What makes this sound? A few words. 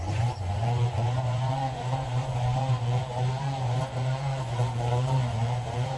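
engine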